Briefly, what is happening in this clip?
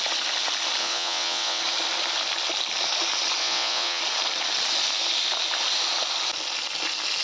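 Pieces of rui fish frying in hot oil in a karahi.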